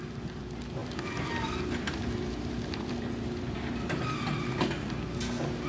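Live-wall wood chip bin feed machinery running: a steady mechanical drone with short squeals recurring every two seconds or so and a few knocks, the loudest about four and a half seconds in.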